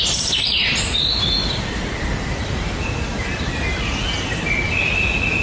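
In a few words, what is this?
bird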